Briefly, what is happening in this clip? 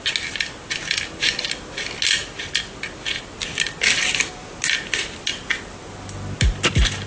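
Paper stickers being handled and picked out of a small metal tin with a pointed tool: a string of irregular light clicks, taps and paper crinkles.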